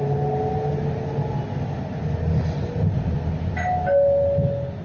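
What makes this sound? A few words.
metro train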